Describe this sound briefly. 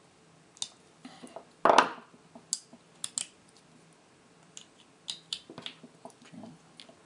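LG 18650 lithium-ion cells and a small metal pick being handled while the wrap is worked off a cell: scattered light clicks, taps and scrapes.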